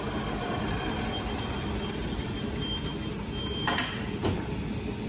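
Cushman utility vehicle driving slowly past, its motor running steadily, with a couple of sharp clunks about four seconds in.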